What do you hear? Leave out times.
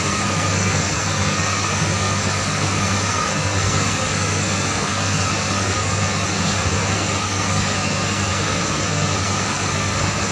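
A steady, unchanging machine hum with a low drone and a faint high tone over a constant hiss.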